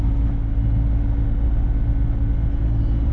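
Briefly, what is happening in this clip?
Bobcat E42 mini excavator's diesel engine running steadily under work, a loud, even drone.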